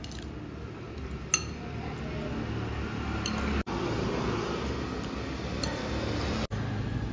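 Metal fork stirring cucumber ribbons through a thick yogurt dressing in a ceramic bowl: soft wet squishing, with two sharp clinks of the fork against the bowl, about a second in and again about five and a half seconds in.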